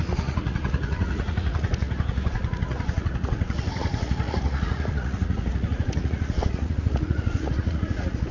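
Low, fluttering rumble of wind buffeting the microphone of a hand-carried camera, with a few faint clicks.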